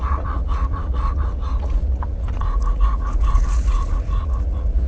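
French bulldog panting rapidly, about four breaths a second, breaking off briefly a couple of seconds in and then carrying on.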